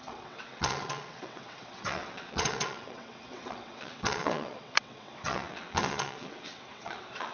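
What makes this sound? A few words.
stationary engine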